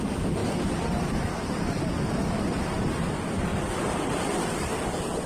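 Sea surf breaking and washing up a sandy beach, a steady rushing wash, with wind buffeting the microphone.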